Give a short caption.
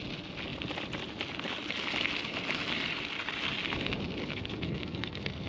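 Steady noise of riding a bicycle: wind rumbling on the microphone over a continuous crackling hiss from the tyres on the path.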